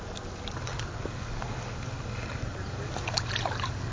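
Light water splashing as a short walleye is let go by hand at the water's edge, over a low steady drone; a sharp click right at the start.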